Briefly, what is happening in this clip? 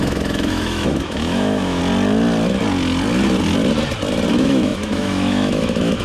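Husqvarna enduro dirt bike engine heard close up on rough rocky ground, its revs rising and falling constantly as the throttle is worked.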